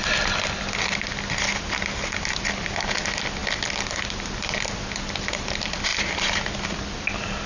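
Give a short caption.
Small plastic packet crinkling and crackling as fingers open it and work a hop-up chamber out of it.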